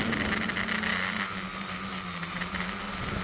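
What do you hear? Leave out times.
SK450KK2 quadcopter's brushless motors and propellers whining, heard from the keychain camera mounted on the frame, the pitch wavering up and down with throttle. Low rumbles of wind buffeting the microphone come in several times.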